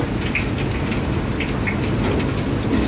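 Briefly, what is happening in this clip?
Hot oil sizzling in a deep wok as pieces of food deep-fry, with many small scattered pops and crackles.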